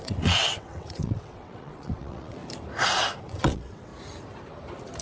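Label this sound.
kitten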